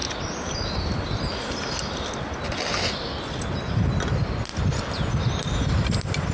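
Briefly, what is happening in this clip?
Small wood campfire crackling with sharp pops as split kindling sticks are laid across it, wood knocking lightly on wood.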